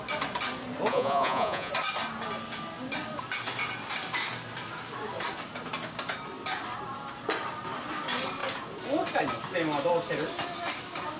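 Food sizzling on a teppanyaki steel griddle, with metal spatulas repeatedly scraping and clacking against the hot plate and the serving dish. Voices murmur faintly in places.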